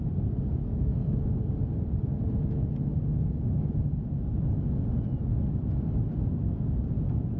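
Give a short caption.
Cabin noise inside an Airbus A330-300 airliner: a steady, loud rumble of its engines and the airflow.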